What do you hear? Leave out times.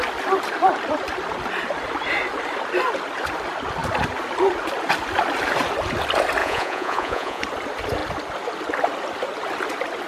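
Shallow rocky stream trickling, with light splashing and sloshing as a person wades through it and feels about in the water with her hands.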